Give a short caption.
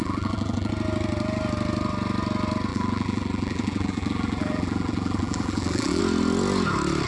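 Small single-cylinder four-stroke pit bike engine idling with fast, even firing pulses.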